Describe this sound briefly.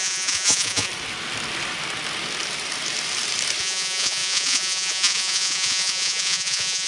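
N gauge model trains running on the track: a steady rushing hiss of small wheels on rail.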